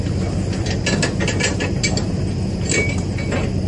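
Irregular metallic clicks and clanks from the steel trailer frame and winch hardware being handled and stepped on, over a steady low engine hum.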